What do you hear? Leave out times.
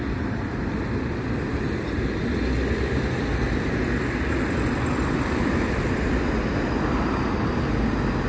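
Road traffic at a roundabout.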